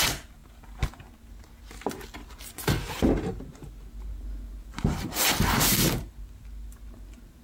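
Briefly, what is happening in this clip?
Plastic document binders rubbing and scraping against each other as one is slid out of a shelf row and pushed back.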